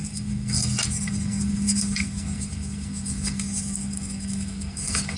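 Pen writing on paper: faint scratching with a few light ticks, over a faint steady hum.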